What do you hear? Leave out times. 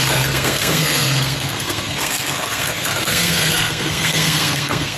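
Foil Lay's chip packets crinkling as they are handled and tipped up, with potato chips being crunched while eating.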